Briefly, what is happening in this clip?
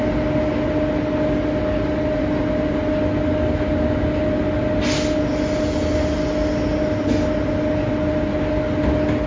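Interior of an EMU electric suburban train carriage in motion: a steady running rumble with a constant two-note electrical hum.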